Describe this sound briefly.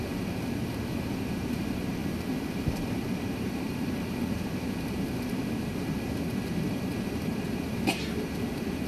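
Steady cabin rumble inside an Airbus A380-800 taxiing.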